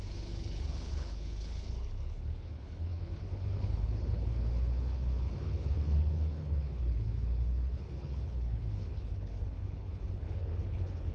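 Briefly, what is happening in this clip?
Scania N230UD double-decker bus's rear-mounted diesel engine and road noise, heard inside the passenger cabin as a steady low rumble.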